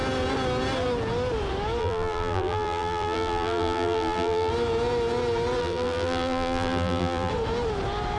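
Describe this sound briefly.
Micro sprint car engine, a 600cc four-cylinder motorcycle engine, running at high revs under racing load. The pitch wobbles up and down.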